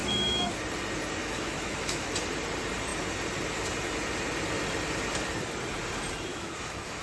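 Steady mechanical running of an aerial ladder fire truck as its rescue basket is lowered to the street, with a couple of faint clicks about two seconds in.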